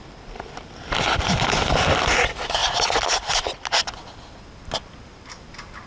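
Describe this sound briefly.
Hands working the plastic carrier parts of a vertical blind headrail.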